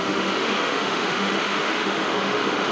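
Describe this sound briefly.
Butane flame-gun torch on a gas canister burning with a steady hiss, its blue flame heating a metal branding stamp.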